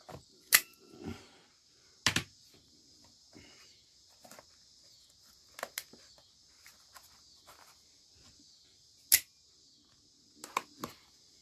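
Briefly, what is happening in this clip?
A cardboard knife box being cut and pried open with a tanto-bladed knife: scattered sharp clicks and snaps, short scrapes of the blade and tearing of the packaging.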